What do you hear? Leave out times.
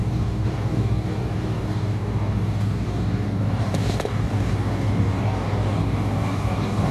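Steady drone inside a moving 2011 Orion VII 3G transit bus, its Cummins ISL9 diesel engine and road noise holding an even pitch.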